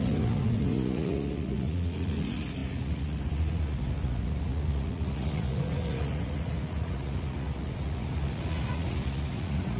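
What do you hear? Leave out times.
Angkot minibus engine and road noise from inside the cabin while driving in traffic.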